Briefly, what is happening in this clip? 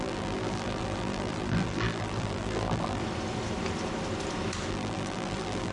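Sliced onions sizzling steadily in a vinegar and brown sugar sauce in a nonstick frying pan.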